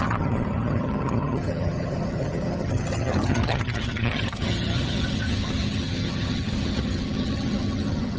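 A car's engine running steadily at a low pitch as its tyre rolls over aluminium drink cans, with short crunches as the cans burst under the wheel.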